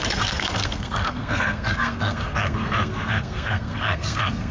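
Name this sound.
dog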